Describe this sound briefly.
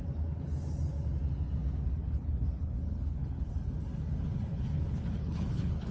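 Steady low rumble of heavy traffic on a major highway.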